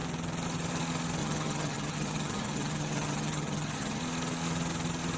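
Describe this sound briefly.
Flightstar II ultralight's engine idling steadily, a constant low drone that neither rises nor falls.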